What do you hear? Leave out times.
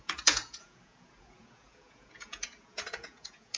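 Computer keyboard being typed on, with irregular key clicks.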